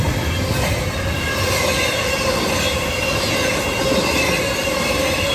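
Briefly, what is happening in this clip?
Double-stack intermodal freight train's well cars rolling steadily past at close range: a continuous rumble of wheels on rail with high, wavering wheel squeal and repeated clicks of wheels over the rail joints.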